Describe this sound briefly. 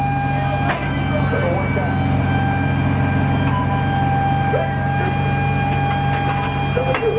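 M109A6 Paladin self-propelled howitzer heard from inside the turret.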